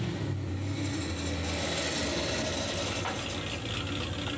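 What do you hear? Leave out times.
Truck engines running.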